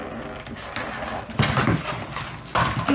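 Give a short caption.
Cardboard boxes being pulled open by hand: irregular rustling and scraping of the card, with a few sharper clicks.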